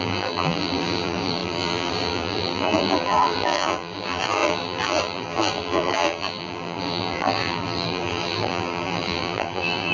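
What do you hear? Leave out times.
Metal utensils clinking and scraping while thick cooked cornflour dough is packed into a metal sev maker's barrel.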